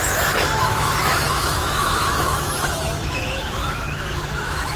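13.5-turn brushless RC stadium trucks racing on dirt, their electric motors whining as the pitch rises and falls. Two sharp knocks come about half a second and just over a second in, over a steady low hum.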